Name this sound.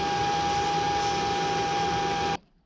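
cordless drill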